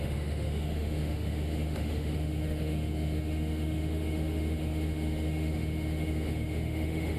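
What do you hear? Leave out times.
Car driving steadily over a dirt lake bed: an even engine note under tyre rumble and wind noise on a hood-mounted microphone, with a few faint ticks from the surface.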